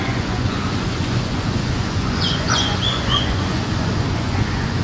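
Heavy rain falling in a steady, even hiss, with a few short bird calls about two and a half to three and a half seconds in.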